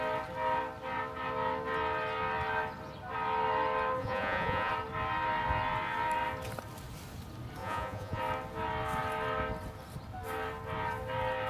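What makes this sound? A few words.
train horn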